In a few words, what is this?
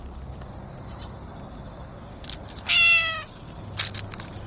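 cat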